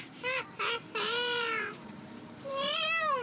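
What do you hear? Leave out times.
A young girl's high-pitched wordless vocal calls.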